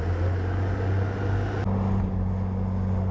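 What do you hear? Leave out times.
Heavy earthmoving machinery's diesel engine running under load.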